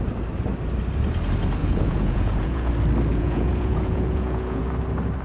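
A car's engine running with a deep rumble as the car pulls away and drives off; the sound fades near the end.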